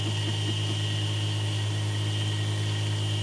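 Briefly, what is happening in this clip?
X2 CNC mini mill with a quarter-inch end mill surfacing a graphite-impregnated nylon block: the spindle motor hums and the drives whine steadily, and the tone shifts a few times as the cutter changes passes.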